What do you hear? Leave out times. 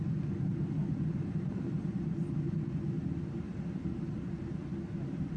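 Steady low rumble inside the passenger cabin of a Boeing 777-200 taxiing with its engines at low taxi thrust.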